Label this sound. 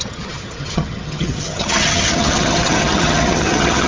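water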